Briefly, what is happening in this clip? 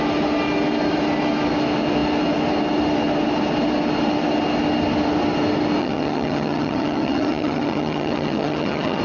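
Wood CNC router with a linear automatic tool changer running: a steady machine hum with several constant tones.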